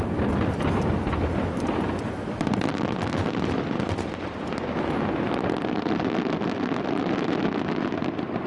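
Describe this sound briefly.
Fireworks finale.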